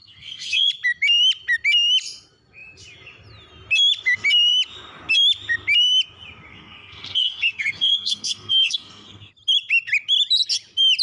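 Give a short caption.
Oriental magpie-robin singing.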